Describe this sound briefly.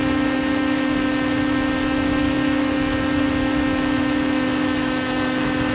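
Electric motor and propeller of a TBS Caipirinha 2 FPV flying wing running at steady cruise throttle: a constant buzzing whine that holds one pitch, with a rough rushing noise underneath.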